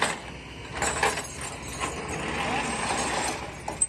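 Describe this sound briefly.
Tow truck engine running steadily.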